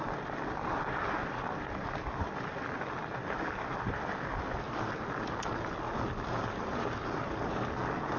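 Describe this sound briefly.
Electric mountain bike riding along a gravel track: a steady rush of tyre and wind noise with a faint, even hum underneath.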